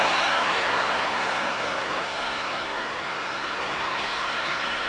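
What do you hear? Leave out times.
Road traffic noise.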